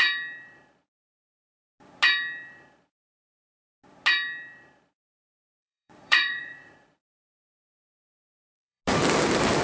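Four ringing metallic clangs, evenly spaced about two seconds apart, each dying away in under a second. Near the end a loud, continuous intro theme cuts in.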